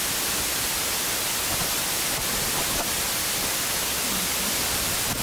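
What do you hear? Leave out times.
Steady hiss of recording noise, strongest in the treble, with nothing clear over it.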